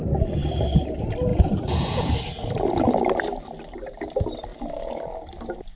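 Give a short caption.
Scuba regulator breathing underwater.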